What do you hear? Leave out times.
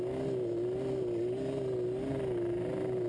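ATV quad engine running at a steady cruising speed, its pitch wavering gently up and down with small throttle changes.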